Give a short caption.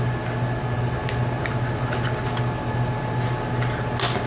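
Hand-stitching leather with a needle and waxed polyester thread: faint scattered clicks and rustles of the needle and thread being worked through the leather.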